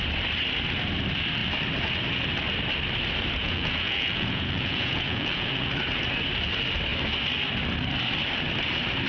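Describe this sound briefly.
Long freight train of covered wagons rolling past at close range: a steady, loud rumble of wheels on rail with a constant high-pitched hiss over it.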